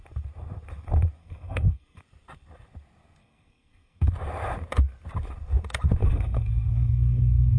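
Wind rumble and bumps on a helmet camera's microphone as a downhill mountain bike rolls along tarmac, dropping almost to silence for about two seconds. Then comes a sudden loud rustle with sharp knocks as the camera is moved about, and a steady low rumble from about five and a half seconds in.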